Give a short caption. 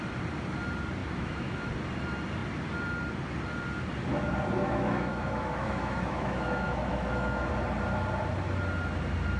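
Diesel engines of road-construction machinery and trucks running at a work site, with a steady low rumble.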